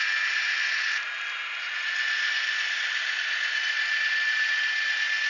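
HO scale model diesel locomotives rolling past, their small electric motors and gears giving a steady high whine over rolling wheel noise on the rails. The whine dips briefly about a second in, then comes back.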